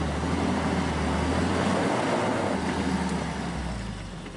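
UAZ Patriot SUV's engine working hard under load as it climbs a steep clay slope, its tyres churning and throwing dirt. It grows louder toward the middle, then fades near the end as the vehicle gets over the climb.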